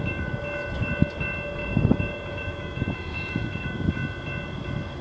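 Freight train rolling past: a low rumble with irregular clicks from the wheels over the rail joints, under a steady chord of high tones from a locomotive air horn.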